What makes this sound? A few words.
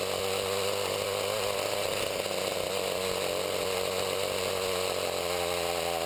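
trimmer engine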